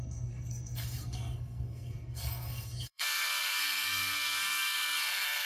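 A low hum with a couple of brief rustles, then, a little over halfway through, a handheld electric trimmer starts a loud, steady, high-pitched buzz that runs on.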